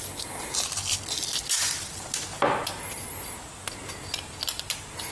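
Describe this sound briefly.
Handling of a plastisol hand injector being wrapped in heat-resistant tape: scattered small clicks, taps and rustles of fingers pressing the tape down and turning the metal barrel.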